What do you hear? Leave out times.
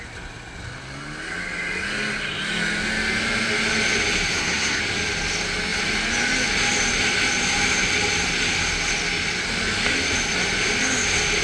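Snowmobile engine heard from the rider's seat.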